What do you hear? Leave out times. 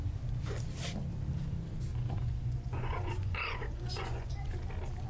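A puppy making a few short noises while it is handled.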